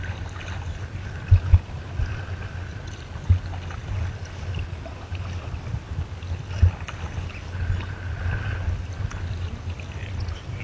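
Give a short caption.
Choppy water splashing and gurgling against a kayak's hull under way, over a constant low rumble.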